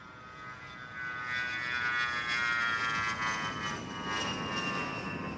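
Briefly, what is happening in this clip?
An A-10 Thunderbolt II's twin TF34 turbofan engines at takeoff power as the jet rolls past on the runway.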